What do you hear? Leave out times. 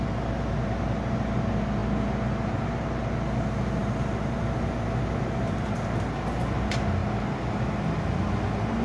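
MTR M-Train electric multiple unit pulling away, heard from inside the carriage: a steady rumble and hum.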